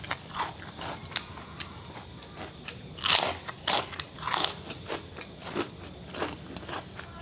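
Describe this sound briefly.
Close-up crunching bites and chewing of a crisp fried snack held in the hand, in irregular crackly bursts.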